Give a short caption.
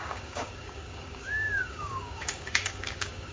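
Plastic grab handle being scrubbed and handled with a rag: scattered light clicks and taps.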